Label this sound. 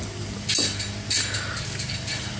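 vacuum cleaner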